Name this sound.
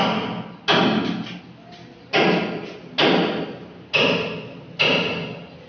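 knocking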